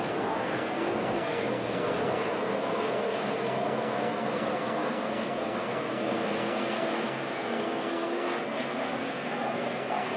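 A pack of USRA stock cars racing on a dirt oval, their V8 engines running hard together in a steady, loud drone. Several engine pitches waver up and down as the cars go through the turns and down the straight.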